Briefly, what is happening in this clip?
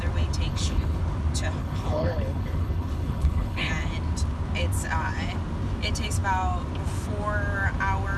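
Steady road and engine rumble inside the cab of a Chevrolet van cruising on a wet highway, with faint talking over it.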